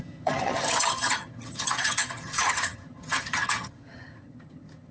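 Shards of broken window glass being swept up with a broom into a dustpan, clinking and scraping in four or five sharp bursts that stop a little before four seconds in.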